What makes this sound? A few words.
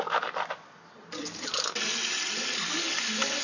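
toothbrush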